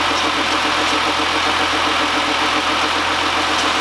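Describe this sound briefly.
SUV engine idling steadily with a fast, even pulsing in its running note. It is the unidentified noise being diagnosed, which could come from a belt-driven pulley or from the drivetrain.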